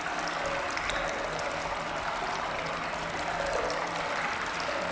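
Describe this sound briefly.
Steady ambience of running water, like a flowing stream.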